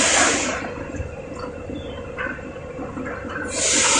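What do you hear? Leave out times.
Stacks of paper being slid across the steel table of a hydraulic paper-cutting guillotine.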